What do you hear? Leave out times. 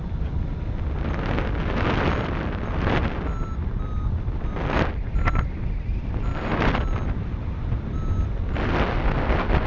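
Airflow buffeting the microphone in surging gusts during a hang-glider flight, with faint short beeps from the glider's variometer repeating through it, the tone a variometer gives when the glider is climbing.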